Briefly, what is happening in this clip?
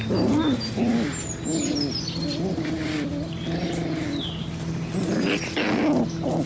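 Young puppies whining and yelping in many short, wavering cries, one after another.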